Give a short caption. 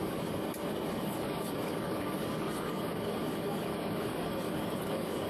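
Steady cabin noise inside a Tupolev Tu-204 airliner on final approach: the rush of airflow over the fuselage and the drone of its two PS-90A turbofan engines.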